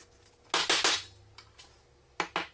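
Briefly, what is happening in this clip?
Mallet striking a chisel chopping waste out of a mortise in quartersawn beech.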